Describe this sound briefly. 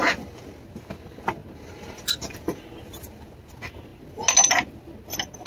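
Steel ball joint press C-frame and its adapter cups clinking and knocking against each other and the cast steering knuckle as they are handled and fitted. The clinks are scattered and sharp, a few ring briefly, with quiet gaps between.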